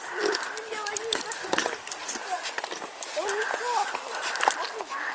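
Miniature horses eating carrots scattered on the snow: a run of short, crisp crunching clicks as they chew.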